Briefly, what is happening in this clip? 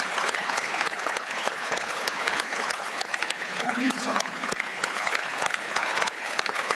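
Concert hall audience applauding steadily, a dense patter of clapping, with short voices from people in the crowd heard over it now and then.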